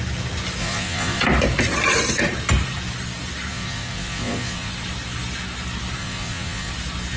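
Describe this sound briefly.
Kitchen clatter of dishes and utensils being handled.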